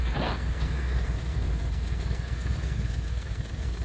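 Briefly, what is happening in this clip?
V8 truck engine running on wood gas, idling steadily with its idle set down a little.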